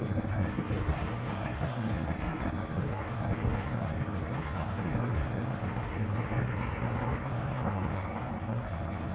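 Steady rushing of water pouring through an opened fishpond sluice gate, mixed with wind rumbling on the microphone.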